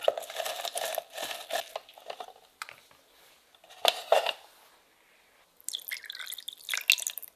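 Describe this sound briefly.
A lemon half is pressed and twisted on a plastic citrus reamer, squishing and crackling as the juice drips into the jug below.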